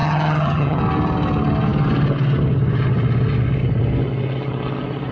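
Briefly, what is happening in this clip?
Twin radial engines of a 1943 Beech 18 (Pratt & Whitney R-985 Wasp Juniors) running at power in an airshow climb.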